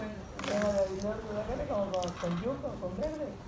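People talking indistinctly, their words not made out.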